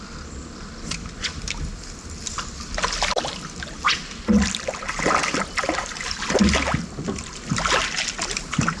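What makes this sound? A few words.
fish splash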